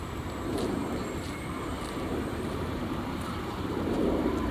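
Steady low outdoor rumble of city background noise, swelling slightly about three and a half seconds in.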